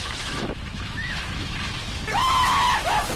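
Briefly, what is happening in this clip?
Wind buffeting the microphone of a skier moving fast downhill, a loud, continuous rumble.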